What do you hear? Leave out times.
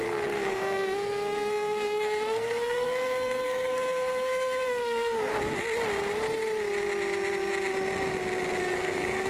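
FPV quadcopter's electric motors and propellers whining, heard from the camera on board, the pitch rising and falling with the throttle.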